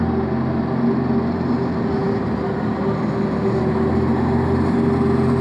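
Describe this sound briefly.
Zamboni 552 battery-electric ice resurfacer driving over the ice.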